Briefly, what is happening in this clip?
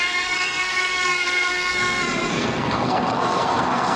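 Handheld rotary grinder whining at a steady high pitch.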